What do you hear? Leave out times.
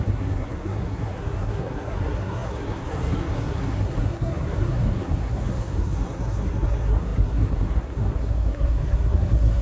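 Steady engine and road rumble heard from inside the cab of a Peterbilt truck driving along, with a faint high whistle that slides up and down in pitch.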